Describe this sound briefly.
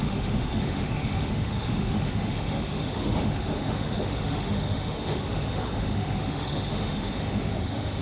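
Berlin U-Bahn IK18 train running, heard from inside the passenger car: a steady rumble of wheels on rails with a faint whine of the traction motors that slides in pitch.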